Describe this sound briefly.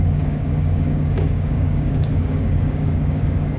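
Steady low drone of a ship's machinery running, heard from inside the vessel.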